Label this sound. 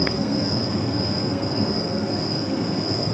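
cricket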